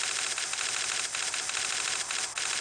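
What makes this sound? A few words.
typing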